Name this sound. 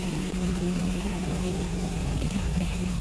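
model aircraft motor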